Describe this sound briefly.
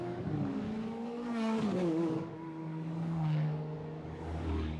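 Several sports-car engines, mostly Ferraris, revving and accelerating past one after another, the pitch climbing and dropping repeatedly through gear changes.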